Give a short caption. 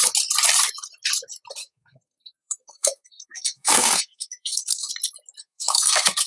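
Irregular rustling and crinkling of shredded newspaper and dry sticks as a mother rodent pulls and rearranges her nesting material, in short bursts broken by sharp clicks.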